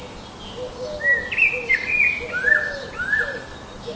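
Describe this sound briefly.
Captive finches chirping.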